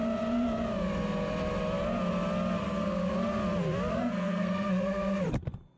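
Four brushless motors and propellers of an FPV freestyle quad (T-Motor F40 Pro IV 1950kv on 6S with HQProp Ethix P3 props) whining steadily at a fairly constant throttle, with a brief dip and rise about four seconds in. Near the end the pitch drops sharply and the motors spool down and stop as the quad comes down to the ground.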